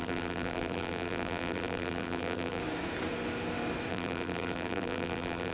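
Steady mechanical drone of running machinery, an even noise with several steady humming tones held throughout.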